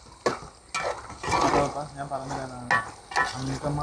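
A perforated steel ladle stirs chunks of pork and Chinese potato in a thick masala, scraping the pot with about four sharp clanks against its side. The loudest clank comes about three seconds in.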